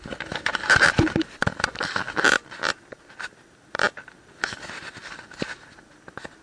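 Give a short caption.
Handling noise on a small action camera.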